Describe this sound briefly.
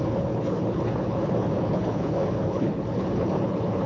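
Boat engine running steadily, a low even drone.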